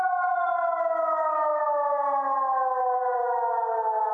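Horn loudspeakers of a homemade siren rig playing an ECN 600 civil-defence siren sound. Its tone, with several overtones, slides slowly and steadily down in pitch as it winds down.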